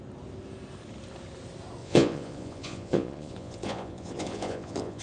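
Two sharp metal knocks about a second apart, followed by lighter clicks and rustling, as the steel grate rack of a commercial smoker is handled while pork butts are loaded onto it.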